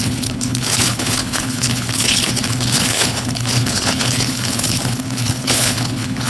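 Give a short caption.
Clear plastic sleeve around a rolled canvas crinkling as it is handled, in irregular bursts that come and go.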